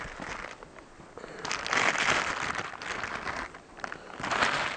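Plastic bag of rice crinkling as hands reach in for grains. It comes in two bursts, about two seconds in and again near the end.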